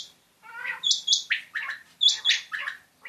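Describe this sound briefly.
Several caged common quails calling over one another: short, sharp, high-pitched calls repeated in quick runs, with brief pauses between runs.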